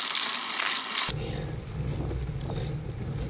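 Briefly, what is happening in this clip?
Wind and road rumble on a bicycle-mounted camera's microphone while riding on a road.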